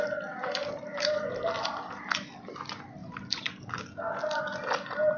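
Close-miked eating: wet chewing, lip smacks and sharp mouth clicks as a handful of rice with fish curry is eaten by hand.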